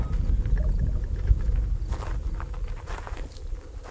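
Wind buffeting the microphone: a low, uneven rumble that eases off over the second half, with a few faint clicks or knocks between two and three and a half seconds in.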